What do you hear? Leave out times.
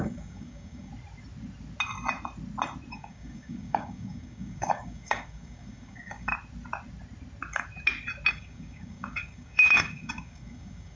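Irregular light clinks and taps of a small painted steel bracket being handled.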